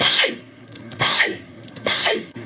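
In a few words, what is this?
power tool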